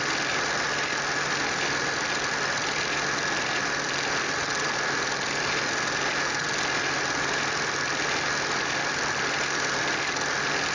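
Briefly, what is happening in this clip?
8mm film projector running: a faint, steady motor hum and whir with an even mechanical clatter, under hiss.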